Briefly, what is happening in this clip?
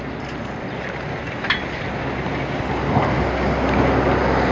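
A motorboat engine running as the boat passes through the harbour.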